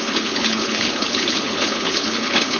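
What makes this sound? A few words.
frying fish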